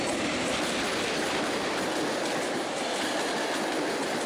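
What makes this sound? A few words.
train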